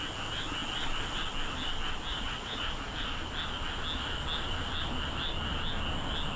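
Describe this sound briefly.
Night chorus of calling animals: rapid, evenly pulsed high-pitched calls repeating without a break, over a steady high-pitched hiss.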